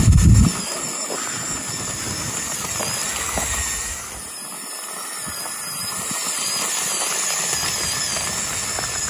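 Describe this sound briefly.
Lego Technic RC pickup truck driving in its high gear over gravel: a thin, wavering high whine from its electric drive and gearbox over hissing, crunching ground noise.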